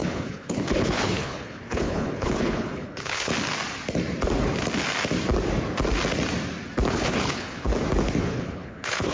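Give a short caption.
Fireworks and firecrackers going off: many sharp bangs and crackling bursts overlapping almost without pause.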